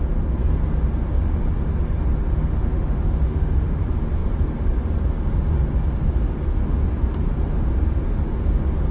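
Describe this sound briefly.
Steady low rumble and hiss on the flight deck of an Airbus A340-300 taxiing slowly onto its stand, its engines at idle. A few faint clicks sound through it.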